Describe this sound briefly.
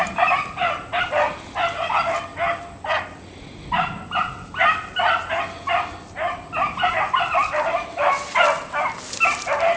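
Beagles baying in quick, overlapping calls while running a rabbit's trail.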